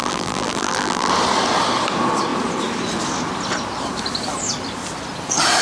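Microfibre cloth rubbing over a wet fibreglass caravan panel: a steady swishing that swells and fades with the strokes, louder again just before the end.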